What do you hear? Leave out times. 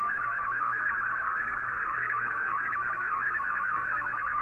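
Shortwave radio broadcast of a digital-mode picture: a continuous, rapidly warbling tone between about 1 and 2 kHz, the picture signal of a colour image being sent line by line in fldigi's MFSK picture mode.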